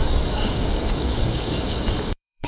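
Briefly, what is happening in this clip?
A steady, high-pitched chorus of insects, crickets or cicadas.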